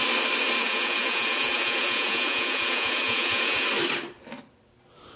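Chinese 49cc scooter engine cranked by its electric starter: a steady whir lasting about four and a half seconds, then it stops. With the spark plug out, the engine spins over without firing because there is no spark, which the owner puts down to a failed CDI box.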